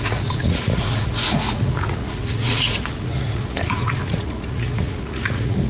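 English bulldog chewing and mouthing at its own paw: faint scattered clicks of teeth and wet mouth sounds, with a few short breaths.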